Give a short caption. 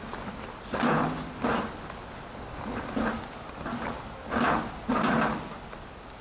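Empty metal wheelbarrow pushed over bumpy grass, its steel tray clanking and rattling at the bumps: about seven separate knocks.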